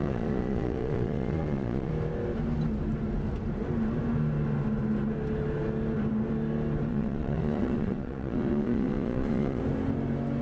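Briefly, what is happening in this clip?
Racing car's engine heard from on board at full race pace. Its pitch climbs as it accelerates and drops back at each gear change, over a constant hum of rushing noise.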